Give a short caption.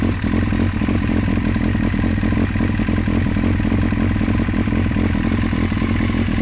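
Kawasaki ZX-9R's inline-four engine starting: a click.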